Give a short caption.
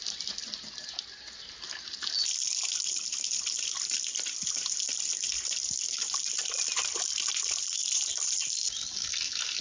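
Water streaming from a hose onto a large whole fish as it is washed and cleaned on a wooden table. The steady rush of water changes abruptly in loudness a few times.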